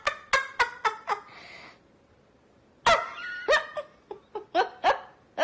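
A person laughing hard in high-pitched bouts of quick 'ha-ha' bursts, with a breathy in-breath about one and a half seconds in before a louder second bout.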